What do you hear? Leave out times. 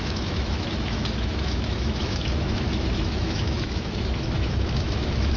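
Heavy rain falling steadily.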